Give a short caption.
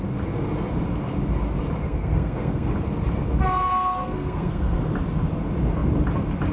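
Inside the front carriage of an X'Trapolis electric train running along the line: a steady rumble of wheels on track.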